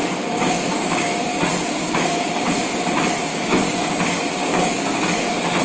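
Life Fitness treadmill running at a walking speed of 3.1 mph: a steady motor and belt whine, with footsteps falling on the deck about twice a second.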